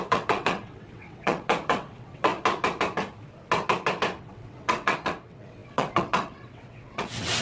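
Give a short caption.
Wooden tabletop being sanded by hand with quick back-and-forth rubbing strokes.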